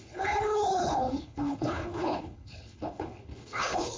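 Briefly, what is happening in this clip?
Young children's high-pitched voices.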